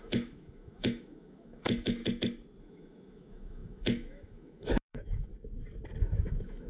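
Krytac MK18 airsoft rifle with a Wolverine Gen 2 HPA engine firing sharp shots: single shots about a second apart, a quick burst of about five around the middle, then two more single shots. After a short dropout, a low rumbling handling noise follows.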